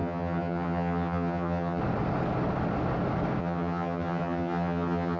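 Steady industrial machinery noise with a low hum, running evenly without a break.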